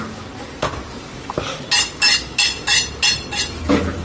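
Heavy meat cleaver chopping goat mutton on a wooden log block: sharp chops about once a second. In the middle comes a quick run of about six short, high rasping strokes.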